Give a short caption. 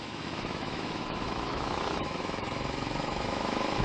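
Motorcycles pulling away together as a group ride sets off.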